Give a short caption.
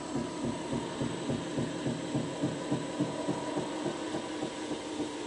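Belt grinder running while a linen micarta knife handle is held against the belt, taking out the last high scratches before hand sanding.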